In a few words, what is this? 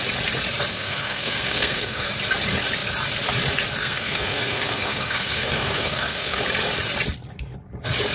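faucet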